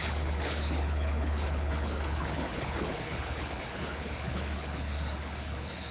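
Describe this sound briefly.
Diesel-hauled Long Island Rail Road passenger train moving through the station, with the steady deep rumble of its EMD DE30AC diesel locomotives. A thin high wheel squeal runs under it, with occasional clacks of wheels over the track.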